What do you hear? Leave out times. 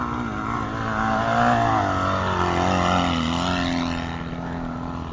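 Quad bike engines revving and running, rising and falling in pitch as the machines ride.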